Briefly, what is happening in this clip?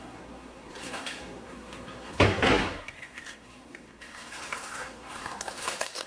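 Eggs being cracked and separated into ceramic bowls: light taps and clicks of shell and bowl.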